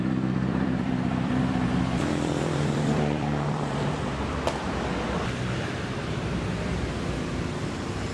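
Road traffic: a motor vehicle's engine runs close by with a steady note that shifts about two seconds in, then fades into the steady noise of passing traffic.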